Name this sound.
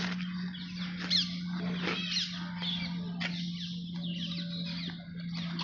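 bird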